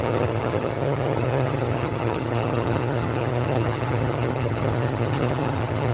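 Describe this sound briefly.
Diesel railway engine running with a loud, steady low drone.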